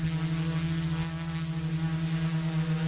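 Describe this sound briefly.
Tarot Iron Man 650 drone in flight: its Turnigy Multistar 4822-690Kv brushless motors and propellers give a loud, steady buzzing hum that flutters and pulses as the motors adjust speed.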